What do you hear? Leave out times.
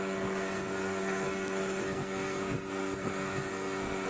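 A small boat's motor running at a steady speed, a constant drone that holds one pitch throughout.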